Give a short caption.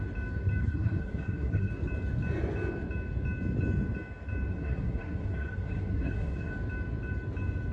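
Union Pacific freight train's autorack cars rolling past, with a continuous low rumble and wheels clacking over the rail. A grade-crossing warning bell rings steadily over it at a fixed pitch.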